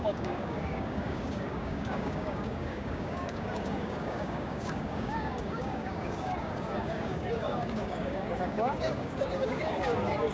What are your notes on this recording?
international crowd waiting at the lifts of the tower. traffic passing bye. international cityscapes - topographic field recordings and social ambiences